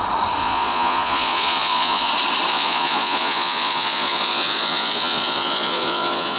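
Garden-scale model trains running on the track: a steady hiss that swells in the middle and eases toward the end.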